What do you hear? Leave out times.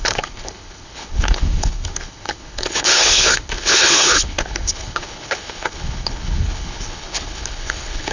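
Woodworking on a bench.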